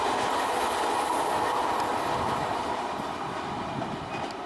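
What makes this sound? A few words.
passenger train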